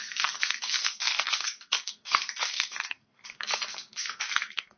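Metallized anti-static bag crinkling and crackling as it is handled, in a run of bursts with brief pauses.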